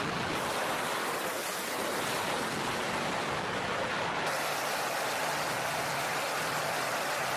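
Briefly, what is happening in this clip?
Aircraft engines running on an aircraft carrier's flight deck during launch operations.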